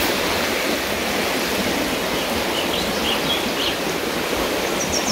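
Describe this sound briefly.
Shallow rocky creek running steadily over stones.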